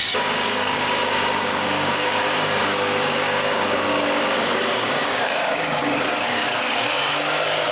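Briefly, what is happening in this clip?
Table saw running and cutting through plywood.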